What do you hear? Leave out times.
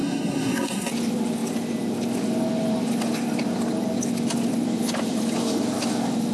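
Paracord being pulled through the wraps of a monkey fist knot, with scattered light clicks and taps as the cord and hands knock on the wooden table, over a steady low hum.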